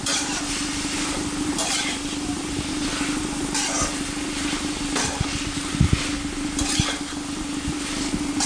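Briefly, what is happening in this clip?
Chicken pieces sizzling as they fry in a kadai, while a perforated spatula stirs them and scrapes and knocks against the pan in repeated strokes.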